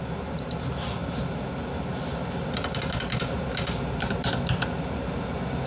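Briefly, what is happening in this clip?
Typing on a computer keyboard.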